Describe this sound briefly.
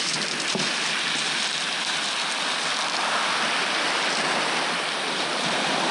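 Sea waves washing onto the beach in slow swells, with wind on the microphone.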